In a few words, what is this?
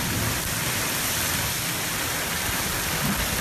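rain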